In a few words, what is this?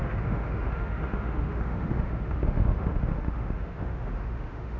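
fire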